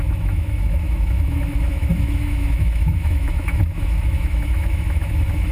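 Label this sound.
engine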